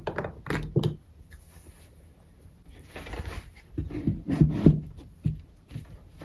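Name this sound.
box handling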